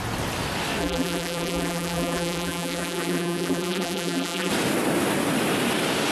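Ocean waves washing in: a steady rush that swells about four and a half seconds in.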